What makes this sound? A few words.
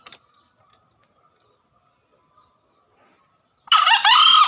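junglefowl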